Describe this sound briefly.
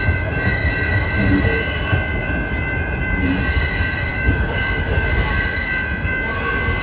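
Train passing at close range.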